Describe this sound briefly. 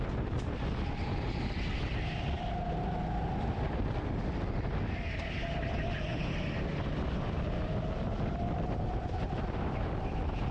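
Racing kart engine heard onboard at speed.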